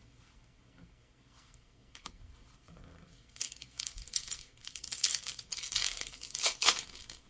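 Foil wrapper of a Panini Prizm trading-card pack being torn open and crinkled by hand: a few faint handling clicks, then a run of sharp tearing and crackling from about three and a half seconds in, loudest near the end.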